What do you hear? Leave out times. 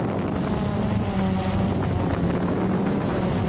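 Blade 350 QX3 quadcopter's electric motors and propellers running in flight: a steady buzzing hum whose pitch wavers up and down as the drone manoeuvres, with wind rush on the microphone.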